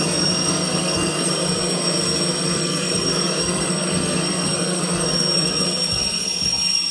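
Weissgauff WMI 6128D built-in front-loading washing machine running the final spin of its super-quick wash: a steady motor and drum hum with a low pulse about three times a second, thinning slightly about six seconds in.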